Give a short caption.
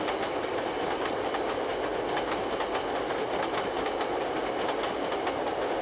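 Freight train wagons rolling past on jointed track, the wheels clattering steadily over the rail joints.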